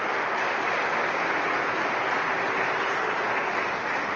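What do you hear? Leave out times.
Audience applauding steadily after an award winner is named.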